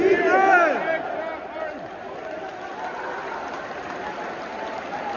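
Sparse football stadium crowd giving a few loud shouted, chant-like calls after a goal, then settling into a steady murmur of crowd noise with scattered claps.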